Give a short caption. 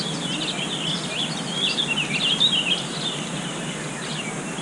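Small birds chirping and twittering in quick, high, irregular notes over a steady outdoor hiss.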